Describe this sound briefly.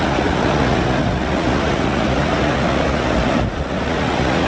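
Steady noise of ocean surf, with wind rushing over the microphone.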